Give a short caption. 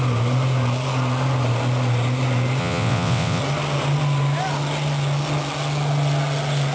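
Pulling tractor's engine at full throttle, dragging the weight sled under heavy load: a loud, steady drone at an even pitch.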